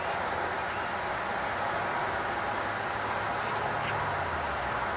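Steady outdoor background hiss, with the low, steady rumble of a motor vehicle coming up in the second half.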